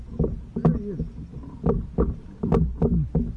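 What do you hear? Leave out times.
Water slapping against the hull of a small boat.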